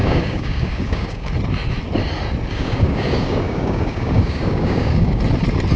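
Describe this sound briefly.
Wind rushing over the camera microphone, mixed with tyre noise on loose dirt and the rattle of a downhill mountain bike over rough, rocky ground, with many small knocks.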